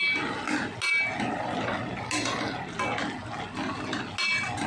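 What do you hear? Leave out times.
A steel spoon stirring sweet corn kernels in a metal kadai, knocking and clinking against the pan with short metallic rings, over a steady low hiss.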